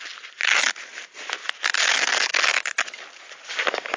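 Crinkling and rustling of a reflective, Primaloft-insulated pouch cozy and the foil meal pouch inside it as the cozy is opened by hand. It comes in several irregular bursts, the longest about two seconds in.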